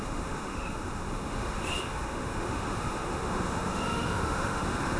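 Royal Enfield motorcycle riding along a road: steady engine and wind rush on the action camera's microphone, with faint brief high tones about two and four seconds in.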